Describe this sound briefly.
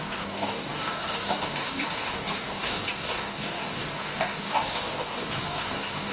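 A whippet eating dry food from a bowl: scattered, irregular little crunches and clicks of kibble and the bowl, over a faint steady hum.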